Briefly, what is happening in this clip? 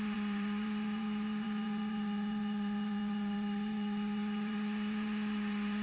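Multiplex EasyStar 2's electric motor and propeller whining steadily in flight.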